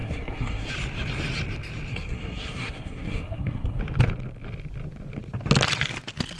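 Steady wind buffeting the microphone in the nose of a radio-controlled glider. A sharp knock comes about four seconds in, and rustling and handling noise near the end as a hand grips the glider in the grass.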